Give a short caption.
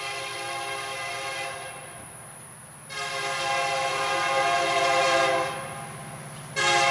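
Union Pacific SD70M's Nathan K3LA three-chime air horn sounding the grade-crossing signal: two long blasts, a short one.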